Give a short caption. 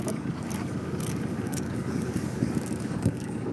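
A small boat's outboard motor running steadily, with water and wind noise over it.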